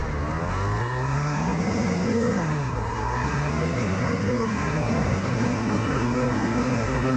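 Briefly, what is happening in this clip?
Snowmobile engine working hard through deep powder snow, revving up and dropping back again and again, with two long stretches held at high revs.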